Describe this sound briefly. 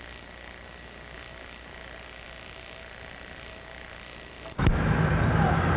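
Dropped-out videotape audio.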